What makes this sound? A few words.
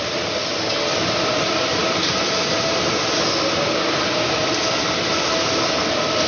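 milling machine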